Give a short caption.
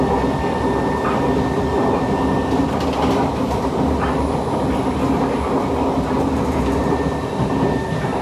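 Onboard running noise of a Kawasaki C151 metro train at speed: a steady rumble of wheels on rail.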